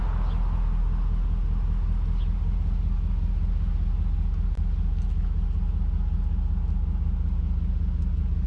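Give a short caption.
Pickup truck engine idling, a steady low rumble that holds even throughout.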